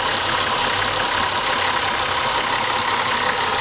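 Engine of a Nissan Patrol 4x4 running steadily at low revs as it crawls slowly through deep mud.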